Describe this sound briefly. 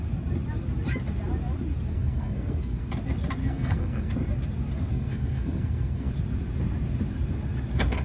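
Steady low rumble of cabin noise inside an airliner taxiing on the ground, with scattered clicks and knocks.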